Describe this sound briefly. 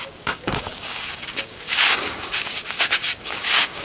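Fabric rustling and scraping as the layers of a soft plush 2×2×2 puzzle cube are twisted by hand. Several sharp clicks are spread through the first part.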